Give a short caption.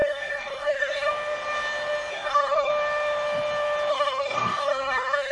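A siren winding up.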